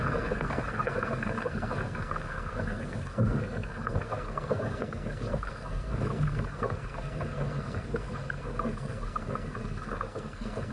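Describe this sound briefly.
Water splashing and rushing along the hulls of a Hobie Tandem Island trimaran under sail.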